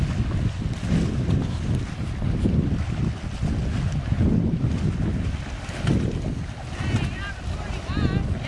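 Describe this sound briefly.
Wind buffeting the microphone in gusts, with the splashing of horses wading through shallow lake water.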